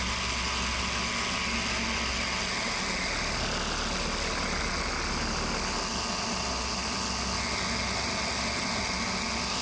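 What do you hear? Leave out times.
Zenair 701 light aircraft's engine and propeller running steadily at take-off power through the grass-strip take-off roll and lift-off, with wind noise on the wing-mounted camera.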